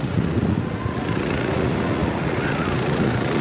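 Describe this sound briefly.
Steady low engine rumble from a harbour tug running alongside a large container ship.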